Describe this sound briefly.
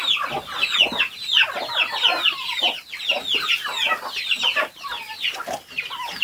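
A coop full of chickens: chicks peeping in a dense chorus of short, high chirps that fall in pitch, with hens clucking among them.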